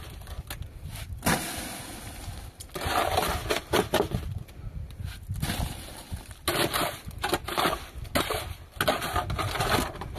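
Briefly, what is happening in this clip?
Shovel scraping and scooping wet mortar in a metal basin and working it onto a roof, in repeated rough strokes that come in runs with short pauses.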